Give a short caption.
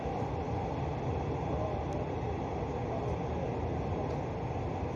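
Seoul Subway Line 4 train running at speed through a tunnel, heard from inside the car as a steady, loud rumble.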